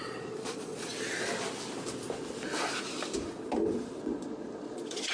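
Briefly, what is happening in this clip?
White PVC drain pipe and plastic fittings being handled and fitted together.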